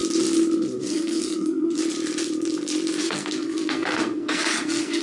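Clear plastic knife packaging crinkling and rustling as it is handled and pulled at, with a few sharp crackles in the second half, over a steady low hum.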